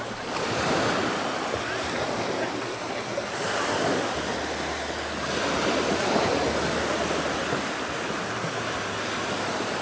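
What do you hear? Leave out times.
Small sea waves breaking and washing up on a sandy shore and around rocks.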